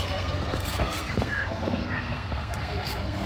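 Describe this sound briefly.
A flock of farmyard geese honking, many short calls overlapping.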